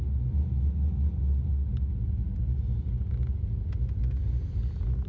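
Twin-turbocharged 2009 Cadillac CTS-V's V8 idling steadily, a low rumble heard from inside the closed cabin.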